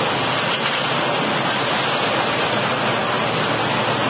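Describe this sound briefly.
Log-processing machinery running in a mill, a loud, steady, even noise with no distinct strokes or changes.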